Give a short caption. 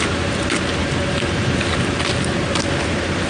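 Steady low mechanical hum with a constant whining tone above it, like an engine or machinery running without change, and a scattered handful of light clicks and taps.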